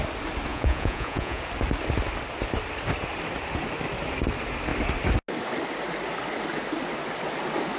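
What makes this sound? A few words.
river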